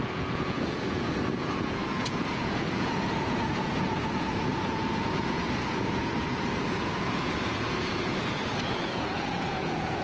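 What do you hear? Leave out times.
Racing go-kart engine recorded on board, running hard at speed, its pitch rising and falling with the throttle.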